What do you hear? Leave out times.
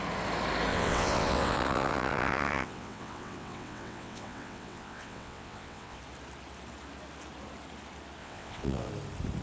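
Road traffic on a highway heard in several cut segments.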